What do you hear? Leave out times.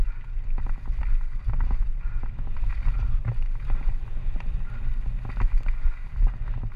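Orange Alpine 160 mountain bike ridden fast down a dirt trail: constant wind rumble on the helmet microphone, tyres running over dirt and roots, and frequent knocks and rattles from the bike over bumps.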